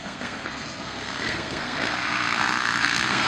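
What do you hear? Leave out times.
Several motocross dirt bikes racing on a dirt track, their engines revving hard and changing pitch as riders accelerate and shift, swelling louder as the bikes pass close.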